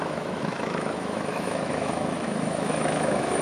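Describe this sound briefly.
Air ambulance helicopter coming in to land.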